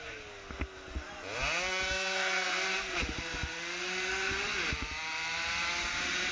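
Small 115 cc motorcycle engine heard from on board the bike. Its pitch sinks in the first second, jumps up sharply about one and a half seconds in and climbs steadily, drops suddenly about five seconds in, then rises again. Several sharp knocks from the ride are mixed in.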